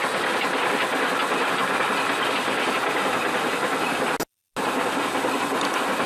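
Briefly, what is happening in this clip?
C2-class narrow-gauge steam locomotive running with its train, heard as a steady, dense clatter of many fast ticks.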